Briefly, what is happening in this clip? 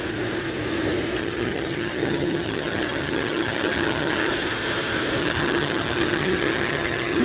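Heavy rain pouring steadily onto pavement and a flooding street.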